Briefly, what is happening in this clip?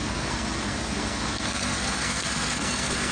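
Car engine idling steadily, a low even hum.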